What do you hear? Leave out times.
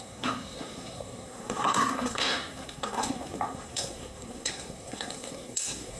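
Metal spoon clinking against a nonstick pan while ghee is spooned in: scattered sharp clinks, some ringing briefly, with the ghee itself barely sizzling.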